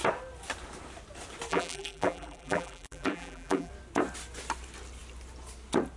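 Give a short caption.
Cleaver chopping diced pork on a round wooden chopping block.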